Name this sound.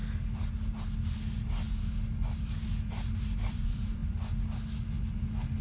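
pencil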